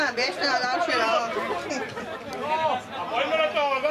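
Chatter of several voices talking and calling out over one another, from the players and onlookers at an amateur football match.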